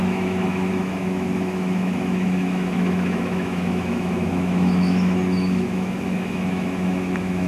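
Cargo helicopter running, a steady low drone of its engines and rotor.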